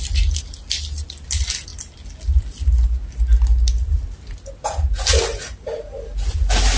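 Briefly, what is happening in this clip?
Thin plastic bag of peanut sauce crinkling and crackling as it is squeezed and pulled.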